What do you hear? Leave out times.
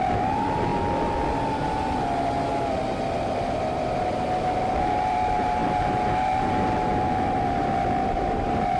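Brushless motors and propellers of a 5-inch FPV freestyle quadcopter (T-Motor F40 II 2400kv motors, DAL 5060 props) whining in flight, heard from its onboard camera, the pitch stepping up and down with the throttle.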